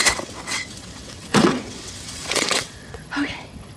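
Brief rustling and handling noises as the phone is carried past shrub leaves, a few short scuffs with quiet gaps between them.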